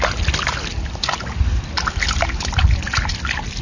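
Hands digging and scooping in shallow muddy water: a run of small splashes and sloshes, with water trickling and dripping off what is lifted from the mud.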